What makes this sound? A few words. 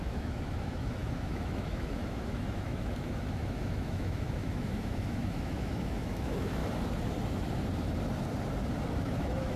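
vehicle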